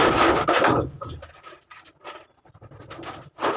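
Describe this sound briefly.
Electrical wires pulled by hand through a ceiling conduit, rasping and rustling in a series of short strokes.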